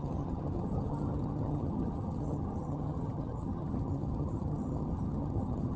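Steady road and engine noise inside a moving car's cabin, loud and even, with a low hum running under it.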